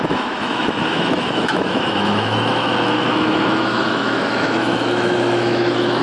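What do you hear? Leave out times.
Fendt 716 Vario tractor's diesel engine working hard under load, its wheels sunk in mud with a disc harrow behind.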